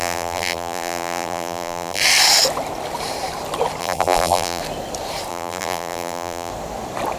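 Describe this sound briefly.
A hooked smallmouth bass splashing and thrashing at the water's surface, over a steady wash of moving water.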